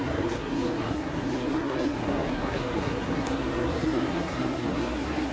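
Steady, loud mechanical drone: a constant low hum over an even rush of noise that does not change.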